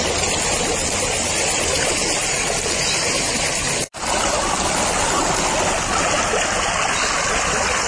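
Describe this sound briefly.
Floodwater rushing steadily along a shallow, overflowing channel.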